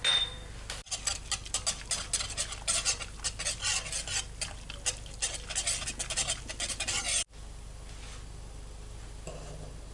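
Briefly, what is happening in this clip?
Wire whisk stirring agar agar powder into water in a metal saucepan.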